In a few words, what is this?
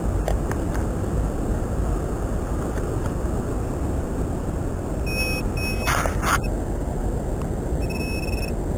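pinpointer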